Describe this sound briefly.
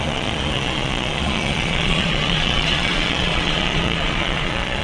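Scania R440's 12.7-litre straight-six diesel idling steadily.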